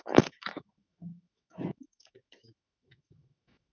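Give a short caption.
Headphones and microphone being handled during a swap over a video call.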